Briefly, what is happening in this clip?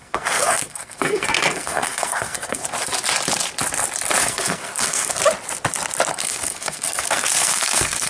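Crinkling and tearing of packaging as a sealed cardboard trading-card box is unwrapped and opened and its foil card packs are pulled out and handled.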